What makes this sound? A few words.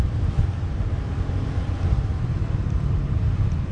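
motorbike ride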